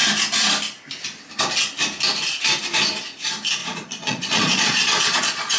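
Utility knife blade scraping limescale off the ceramic cistern seat of a toilet bowl, in quick repeated scraping strokes, cleaning the seat so the new cistern gasket will seal.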